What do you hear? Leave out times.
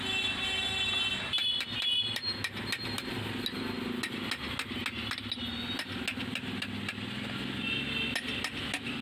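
Small hammer tapping around the rim of a Minda trumpet horn's metal housing on a steel block, seating the cover back on the housing.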